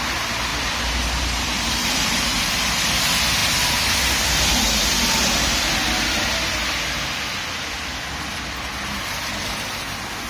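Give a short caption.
Street traffic noise: a steady hiss with a low rumble underneath.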